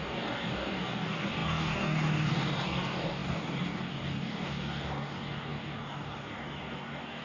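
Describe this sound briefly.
Diesel truck engines working uphill.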